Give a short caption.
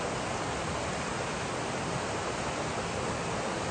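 Steady rushing of a shallow, rocky river as it runs over and around boulders, an even noise with no breaks.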